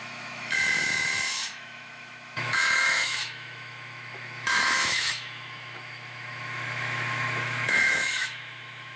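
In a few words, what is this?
table saw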